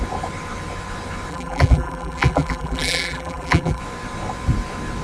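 Scattered sharp clicks of a computer mouse and keyboard, about six or seven of them, mostly in the second half, over a faint steady electrical hum. There is a brief soft hiss a little after the middle.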